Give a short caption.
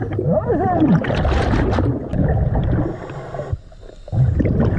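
Diver breathing underwater through a Brownie's tankless hookah regulator.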